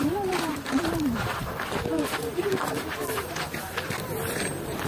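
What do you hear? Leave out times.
Footsteps on a gravel path, a steady run of short steps, with faint voices of other walkers in the background now and then.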